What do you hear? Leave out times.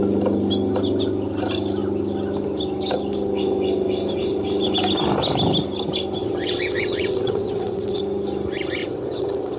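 Small songbirds calling at a feeder.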